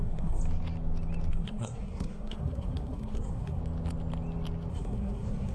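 Eastern gray squirrel chewing a peanut close to the microphone: irregular crunchy clicks over a steady low machine hum.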